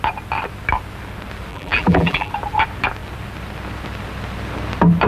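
Coins clinking as they are counted out by hand: a scatter of short metallic clinks, with clusters about two seconds in and near the end.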